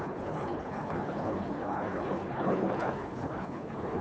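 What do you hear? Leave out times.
Outdoor ambience at a soccer field.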